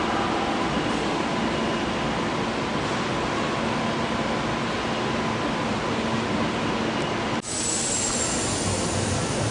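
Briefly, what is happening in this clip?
Keikyu 1500-series electric train standing at a platform, with the steady hum and whir of its running equipment.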